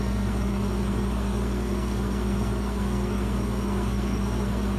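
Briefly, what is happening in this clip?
Steady low electrical hum with a faint even hiss: constant background noise, with no distinct sounds standing out.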